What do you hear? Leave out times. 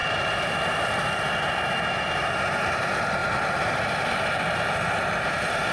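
Jet aircraft engines running with a steady whine over a rushing noise.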